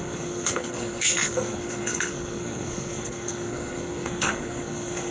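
An egg being opened into a mixing bowl of flour and pumpkin: a soft squish and a few light clicks and taps as the shell is handled, over a faint steady hum.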